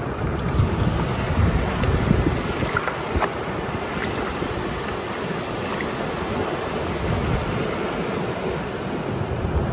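Ocean surf washing up and draining back over a sandy beach, with wind buffeting the microphone in a steady low rumble.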